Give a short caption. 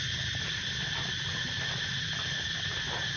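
Steady, high-pitched insect drone, typical of a cicada chorus, over a low rumble, with a few faint short clicks.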